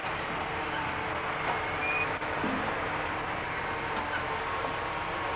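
Heavy site machinery, the crawler crane's engine, running steadily as a continuous mechanical drone with a faint hum through it. The sound drops out for an instant just after the start, at a tape cut.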